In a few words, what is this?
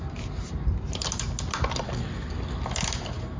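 socket wrench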